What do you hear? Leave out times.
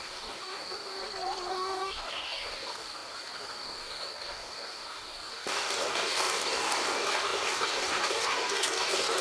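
Dried maize kernels being twisted off the cob by hand and falling into a woven bamboo basket.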